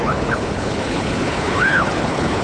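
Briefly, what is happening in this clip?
Steady rush of a large volume of fast-flowing white water at a waterfall: the Waikato River pouring through Huka Falls.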